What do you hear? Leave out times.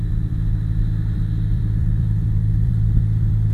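Locomotive idling with a steady low engine hum, a deep tone with a few overtones that stays level throughout.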